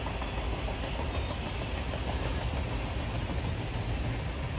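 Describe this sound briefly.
Mixed freight cars (covered hoppers, tank cars, boxcars, gondolas) of a long freight train rolling past.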